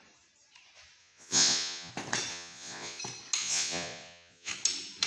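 Sharp metal clanks and clinks of a steel chuck key and tools against a lathe's cast-iron four-jaw chuck, about half a dozen knocks, each with a short ring, the loudest about one and a half seconds in.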